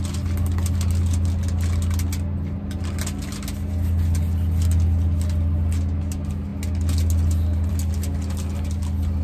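Kitchen knife scoring slits into a whole red snapper lying on aluminum foil: a scatter of small crackles and clicks as the blade cuts through the scaled skin and crinkles the foil, over a steady low hum.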